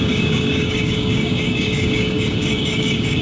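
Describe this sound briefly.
Motorcycle engines of a slow group ride, the rider's own Honda running close to the microphone amid many other bikes.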